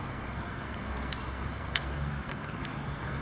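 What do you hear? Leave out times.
Irregular sharp clicks and taps of a plastic toy rolling pin knocking on a tiled floor as it is rolled over modelling dough.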